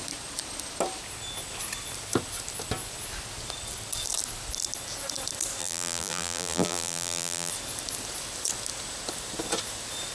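Kitchen shears snipping the fins off a whole raw mullet: about a dozen sharp snips and clicks at irregular gaps.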